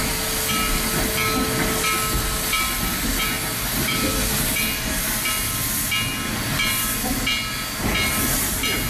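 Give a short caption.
Steam locomotive working steadily.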